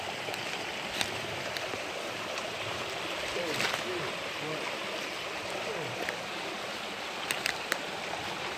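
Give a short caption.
A small woodland creek running over a limestone bed, a steady rush of water throughout. A few sharp clicks of footsteps on the leafy bank.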